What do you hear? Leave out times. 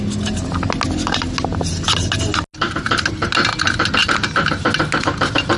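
A paintbrush scrubbing and dabbing against a metal diesel engine casing: many small scrapes and clicks in quick strokes.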